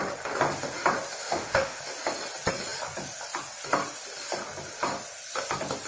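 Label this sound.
frying onions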